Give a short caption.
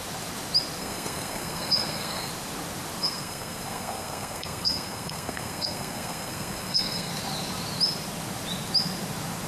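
Male long-tailed rosefinch giving its call.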